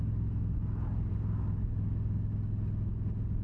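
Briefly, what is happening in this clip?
Yamaha V-Star 1300's V-twin engine running steadily at cruising speed while the motorcycle is ridden along the road.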